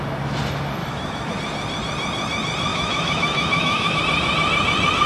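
A high-pitched whine from an approaching train, steady in pitch and growing slowly louder, after a brief break in the sound near the start.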